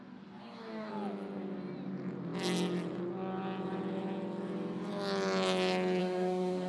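Touring race cars, among them a Toyota 86 coupe and a Honda Civic hatchback, passing one after another through a corner, their engines under load as they accelerate out of it. The sound builds, with the loudest passes about two and a half and five and a half seconds in and a sharp crackle at the first of them.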